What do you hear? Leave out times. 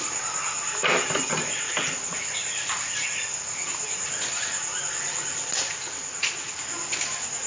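Crickets chirring in one steady, high, unbroken note. A few sharp clicks stand out.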